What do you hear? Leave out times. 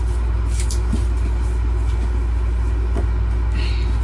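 Steady low hum of a room air conditioner, with a few faint taps and scrapes as hands handle a cardboard laptop box.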